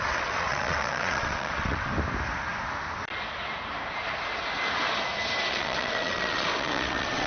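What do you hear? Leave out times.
Jet engines of airliners on final approach: first an Embraer E175 regional jet.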